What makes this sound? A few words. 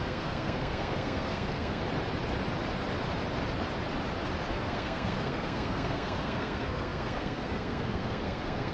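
river water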